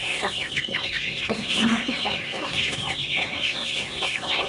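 A flock of hungry chicks peeping continuously in rapid, short, falling calls. Dry feed pellets pour and rattle from a plastic scoop into a metal bowl of rice.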